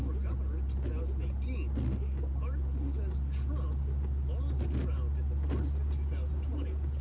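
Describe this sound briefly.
Steady low road rumble and tyre noise inside a car travelling at highway speed on wet pavement, with an indistinct voice-like sound underneath.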